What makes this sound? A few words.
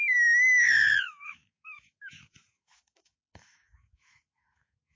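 baby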